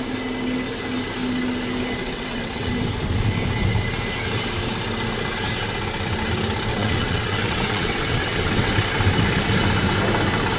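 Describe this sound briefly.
Metre-gauge ALCo diesel locomotive A.9101, leading a double-headed train, approaching with its engine and running noise growing steadily louder.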